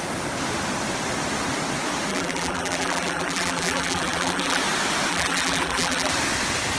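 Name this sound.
ocean surf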